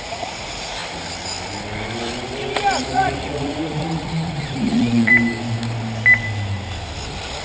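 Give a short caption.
Short, high single beeps of an RC race lap-timing system, seven of them at irregular intervals as cars cross the timing line, over a steady outdoor background.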